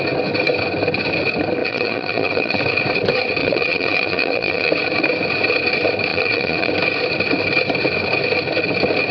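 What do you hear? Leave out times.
Steady rushing noise of a bicycle being ridden over a muddy grass course, heard from a camera riding on the bike: tyres on mud and grass, drivetrain and frame rattle, and wind.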